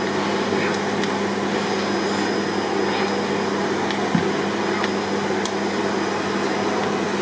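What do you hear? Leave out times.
Vacuum cleaner running steadily, its nozzle rubbed along a cat's fur. Scattered short clicks and scrapes sound over the steady hum.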